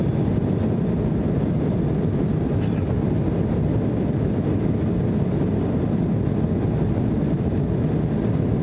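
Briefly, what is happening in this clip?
Steady cabin roar of an Embraer 190 airliner in flight, its turbofan engines and the rushing airflow heard from inside the passenger cabin, low and even throughout.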